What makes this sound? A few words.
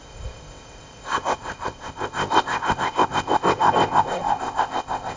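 hand saw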